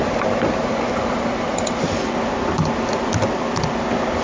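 Computer keys and mouse buttons clicking: about ten short, quiet clicks spread irregularly, a couple in quick pairs, over a faint steady hum.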